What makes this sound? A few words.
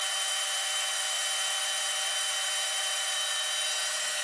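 lathe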